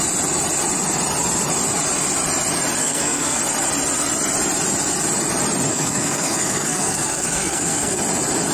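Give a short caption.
Global Power GPMK4 electric pressure washer spraying its high-pressure water jet onto a motorcycle: a loud, steady hiss of the jet and the spray splashing off the bike.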